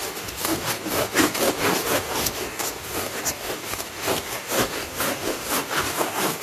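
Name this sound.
leaves rustling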